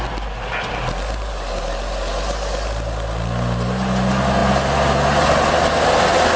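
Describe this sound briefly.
Old fire engine's Waukesha F817G gasoline engine running while driving, heard from inside the cab.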